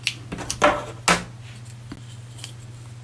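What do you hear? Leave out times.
A few light taps and clicks of a rubber stamp on a clear acrylic block being dabbed on an ink pad and handled.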